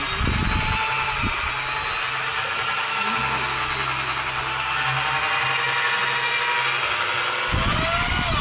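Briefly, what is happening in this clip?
Electric hand drill stirring a bucket of soap mixture with a mixing rod, very noisy.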